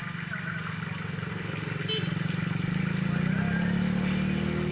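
A small engine running with a low, pulsing hum that grows louder to a peak a little past halfway, then eases slightly, over a faint high buzz.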